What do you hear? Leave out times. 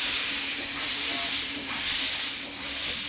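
Narrow-gauge 0-4-2T steam tank locomotive hissing loudly as steam escapes at its cylinders while it stands and starts off.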